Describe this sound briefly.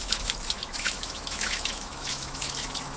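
Garden hose spray nozzle jetting water over an alloy wheel and its tyre, the water spattering and splashing off onto paving slabs as the wheel fallout remover is rinsed away.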